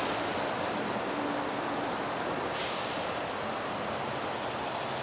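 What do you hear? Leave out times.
Steady rumble of distant vehicle traffic: a continuous even noise with a faint low hum under it.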